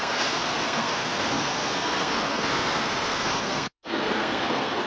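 Steady rush of flowing river water, broken by a split-second gap about four seconds in.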